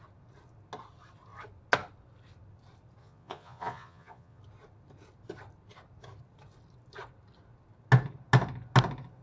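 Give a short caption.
Wooden spatula tapping and scraping against a nonstick frying pan in irregular, scattered strokes, stirring and chopping raw ground beef with diced onions and green peppers.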